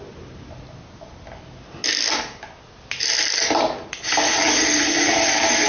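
Small geared motor of a remote-control toy cockroach whirring in three bursts, starting about two seconds in: a short one, then one of about a second, then a longer run of about two seconds.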